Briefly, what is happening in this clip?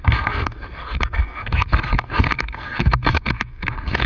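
Wind buffeting an action camera's microphone in flight: a gusty low rumble broken by many short crackles and knocks.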